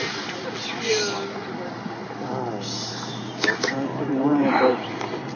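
A model rocket motor's launch rush cutting off right at the start, then onlookers' voices talking with a few faint clicks.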